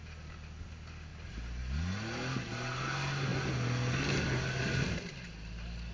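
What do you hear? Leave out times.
Jeep Cherokee XJ engine idling.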